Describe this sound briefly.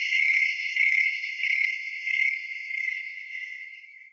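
Night insects trilling.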